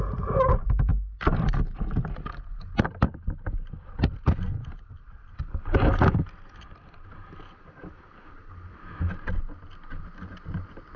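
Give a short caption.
Water sloshing and handling knocks on an underwater camera as it is lifted through the water and out of it.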